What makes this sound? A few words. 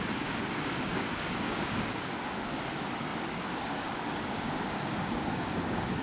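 ocean surf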